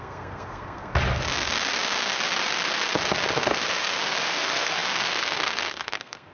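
Pyro Artist Time Rain Willow Crossette single-shot firework bursting with a loud bang about half a second in. Its splitting stars then hiss and crackle densely for about five seconds, fading out in a few scattered pops.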